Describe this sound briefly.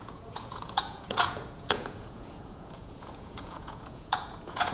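Several faint, sharp plastic clicks at uneven intervals as fiber optic connectors are cleaned and handled with a small connector cleaning tool.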